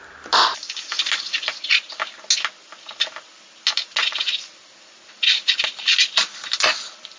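Wire strippers' cutting jaws biting into and scoring the white outer insulation of a three-conductor power cord: irregular small clicks and crunches, louder and closer together near the end.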